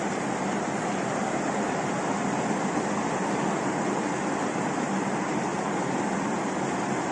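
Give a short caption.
Steady rush of running or falling water, even and unchanging throughout.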